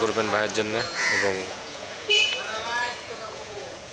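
A crow caws once about two seconds in, louder than the man's brief speech just before it.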